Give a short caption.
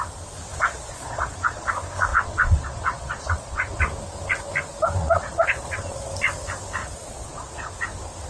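Mallards feeding on bread on the ground.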